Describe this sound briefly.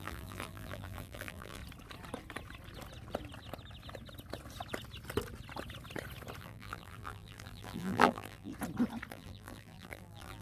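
A pack of dogs eating together from one bowl: a steady patter of small wet chewing and lapping clicks.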